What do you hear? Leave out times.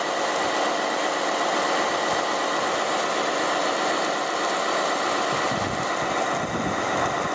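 Radio-controlled fire trucks running steadily.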